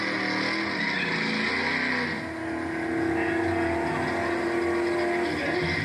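Small-block V8 in a 1970 Chevrolet pickup drag racer, running hard as the truck launches down the drag strip. Its pitch holds steady for several seconds, then dips briefly near the end.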